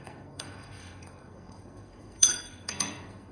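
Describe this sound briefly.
Spoon clinking against a bowl: a few light taps and scrapes.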